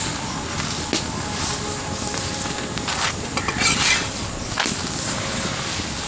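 Metal spatula clicking and scraping against an iron tawa while an aloo paratha fries in a little oil: two sharp clicks several seconds apart, with a few short scrapes between them over a low steady hiss.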